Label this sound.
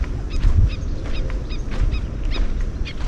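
birds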